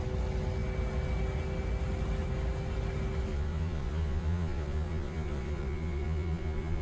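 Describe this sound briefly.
1978 Porsche 911 SC's air-cooled 3.0-litre flat-six, fitted with 964 cams, headers and a SuperTrapp exhaust, running under load at a steady cruise, heard from inside the cabin with tyre and wind noise.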